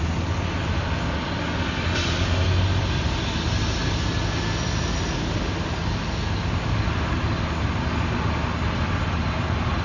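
Dump truck's diesel engine running steadily, with a sudden sharp hiss of air from its air brakes about two seconds in.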